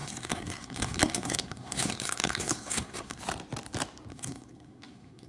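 Foil wrapper of a baseball card pack being torn open and crinkled by hand, in a dense run of crackles that dies away about four seconds in as the cards are slid out.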